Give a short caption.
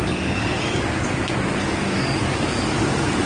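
Steady rush of wind and tyre noise from an electric bike rolling on a packed dirt path.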